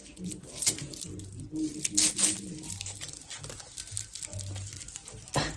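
Adhesive-backed hook-and-loop (Velcro) tape being handled: a few short, scattered tearing and crinkling sounds of the strip and its paper backing, fairly faint.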